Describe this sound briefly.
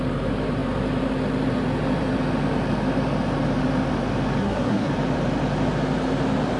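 JCB 3DX backhoe loader's diesel engine running steadily at a constant pitch.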